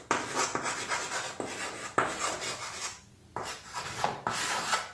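Chalk scraping on a chalkboard as a word is written by hand: a run of short, gritty strokes with a brief pause about three seconds in.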